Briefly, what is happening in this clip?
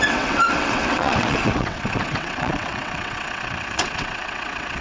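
Engine of a telehandler loader running under load with a steady whine while its grapple bucket is worked.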